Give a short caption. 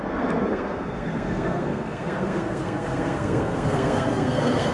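Twin-engine jet airliner on approach with landing gear down, passing low overhead.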